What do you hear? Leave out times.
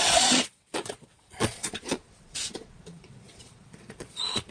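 Cordless drill-driver running in three short bursts with a steady whine, driving screws through a concealed hinge's mounting plate into a fibreboard wardrobe door. Small clicks come between the bursts as the screws and hinge are handled.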